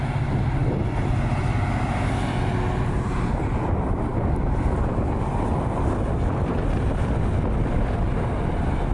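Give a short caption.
A diesel locomotive approaching.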